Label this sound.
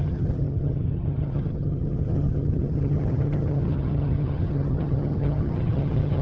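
wind noise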